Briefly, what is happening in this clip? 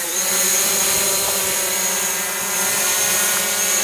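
DJI Mavic Pro quadcopter's propellers whining in flight, the pitch wavering up and down as it is steered through tight manoeuvres.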